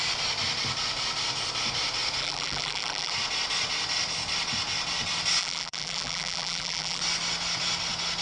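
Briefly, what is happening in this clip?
Steady hiss of static.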